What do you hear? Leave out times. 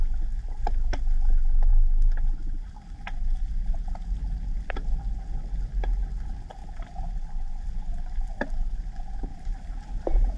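Muffled underwater rumble of moving water around a submerged camera, swelling and easing, with scattered sharp clicks throughout.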